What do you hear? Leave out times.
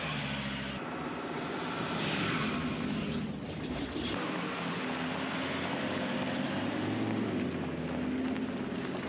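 A 4WD ute driving on a dirt track: the engine note rises and falls over heavy tyre and road noise.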